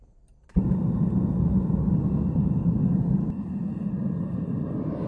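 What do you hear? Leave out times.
Gas burner of a metal-melting furnace running steadily while it melts scrap aluminium in a crucible.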